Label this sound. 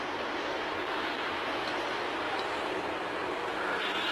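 traffic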